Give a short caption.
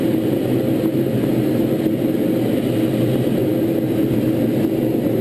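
Steady, unchanging drone of a T-38 Talon jet in flight: its twin General Electric J85 turbojets and the rush of air, with a few constant hum tones in it.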